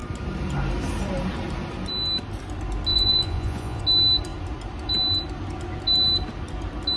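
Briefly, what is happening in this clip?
Oven's end-of-cycle beeper.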